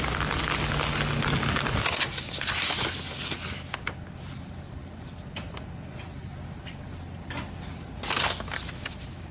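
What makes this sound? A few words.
rain, paper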